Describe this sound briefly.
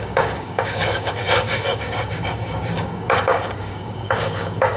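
Chalk writing on a blackboard: scratchy strokes with sharp, irregularly spaced taps as the chalk strikes the board.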